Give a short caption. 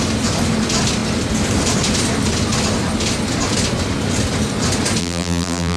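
Mercedes-Benz OM-924 LA 218 hp four-cylinder inline diesel of an OF-1722M city bus running on the move, with rattling and clicking.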